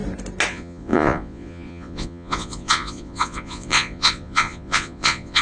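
Metal fork mixing chopped egg and mayonnaise in a glass bowl, clinking against the glass about three times a second. Before the mixing starts there is a single loud knock about a second in.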